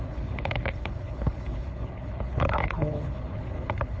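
Steady low rumble of a car's engine and tyres heard from inside the cabin while driving. A few sharp clicks come in the first second and another near the end, with a brief louder sound about two and a half seconds in.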